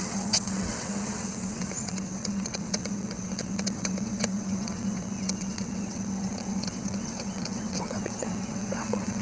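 Bush ambience: a faint steady insect drone with many scattered light clicks and ticks, over a low steady hum.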